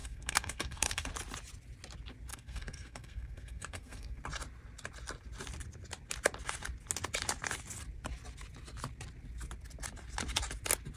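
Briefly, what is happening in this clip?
Soft rustling and crinkling of plastic card sleeves and binder pocket pages as photocards are handled and slid into the pockets, with frequent small clicks and taps.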